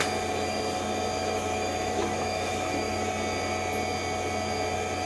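Steady electrical hum from a running Power Macintosh 7500 and its CRT monitor, with one faint click just after the start.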